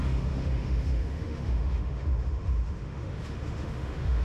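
Outdoor street-market background noise, dominated by a low, uneven rumble.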